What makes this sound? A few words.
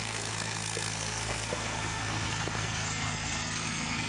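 jet engine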